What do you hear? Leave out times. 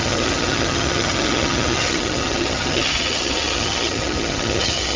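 A 2-inch belt grinder running steadily.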